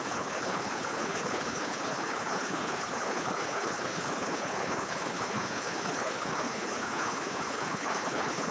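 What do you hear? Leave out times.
Steady, unbroken rushing of water pouring over a river dam.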